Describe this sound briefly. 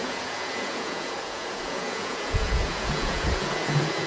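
Vorwerk Kobold upright vacuum cleaner with its EB370 electric brush head running steadily.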